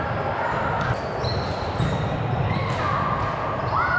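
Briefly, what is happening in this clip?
Indoor volleyball game in an echoing gym: thuds of the ball and players' feet, short squeaks of shoes on the court floor, and players' voices.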